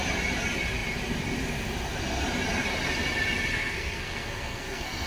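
PKP Intercity passenger coaches rolling past alongside the platform: a steady rumble of steel wheels on the rails, with a faint high wheel squeal.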